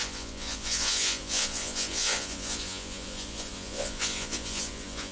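Plastic foil wrapper of a trading-card pack being torn open and crinkled, a run of sharp crackles in the first couple of seconds and a few softer ones about four seconds in.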